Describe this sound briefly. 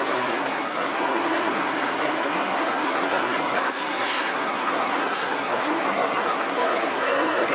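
Bakery machinery running steadily with a constant hum, with a few light clicks and knocks over it.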